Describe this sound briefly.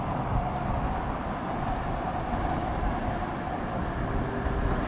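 City street traffic: motor vehicles passing one after another over a steady road rumble.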